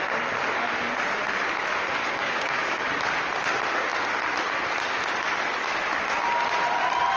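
Concert-hall audience applauding steadily, a dense patter of many hands clapping. Near the end a few held tones rise over the clapping and the applause swells slightly.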